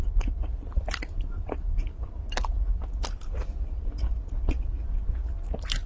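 Close-up eating sounds of a flaky baked pastry being broken apart, bitten and chewed: sharp dry crackles come every half second to a second. A steady low hum runs underneath.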